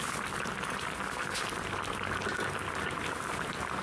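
Braised pork chops and vegetables in broth simmering gently in a cast-iron Dutch oven over a gas burner turned low: a soft, steady bubbling made of many small irregular pops.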